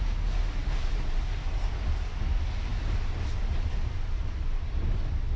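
Inside a moving coach's cab on a rain-soaked road: steady low engine and road rumble with an even hiss of wet tyres and rain.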